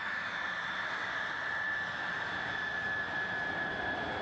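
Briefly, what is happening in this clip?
De Havilland Venom's Ghost turbojet whining.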